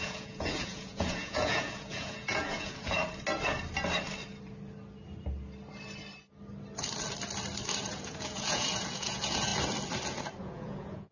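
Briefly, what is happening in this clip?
Whole spices (bay leaves, coriander seeds, star anise, cinnamon) dropping and rattling into a dry pan, a quick run of small clicks and ticks. After a break.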